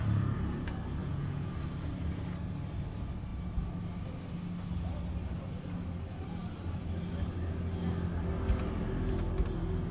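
Steady low drone of a motor vehicle engine running, with a few light clicks scattered through it.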